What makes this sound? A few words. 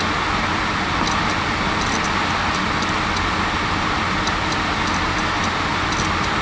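mouse scroll wheel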